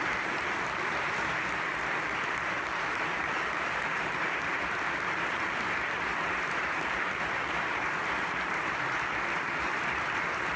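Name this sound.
applause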